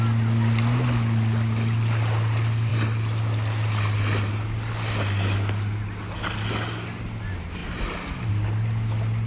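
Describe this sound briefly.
Jet ski engine droning steadily as the watercraft cruises and turns.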